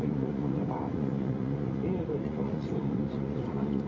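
Steady cabin noise inside an Airbus A319 during its climb-out: the deep, even rush of the engines and airflow heard through the fuselage. A faint public-address voice sits over it.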